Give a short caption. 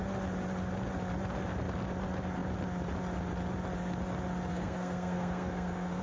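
Mercury outboard motor driving a jet unit, accelerating hard.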